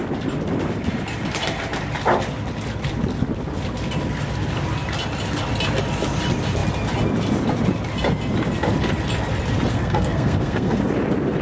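Fishing boat running steadily at sea, with wind buffeting the microphone, a faint thin whine and light ticking, and one sharp knock about two seconds in.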